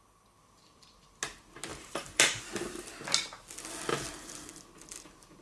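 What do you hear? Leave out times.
Small plastic shaver parts handled and pried at by hand with a small metal tool.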